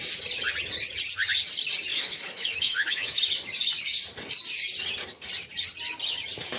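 Many small cage birds in a colony aviary chirping and calling continuously, with short high chirps overlapping one another. A single sharp click comes near the end.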